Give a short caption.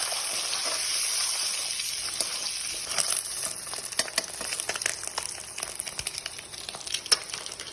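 Peeled boiled duck eggs frying in hot oil in a steel wok.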